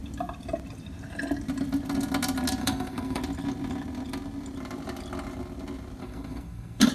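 Cooking water poured from a saucepan of boiled pumpkin through the gap under its lid into a stainless steel sink, a steady stream that thins out as the pan empties. A short knock near the end.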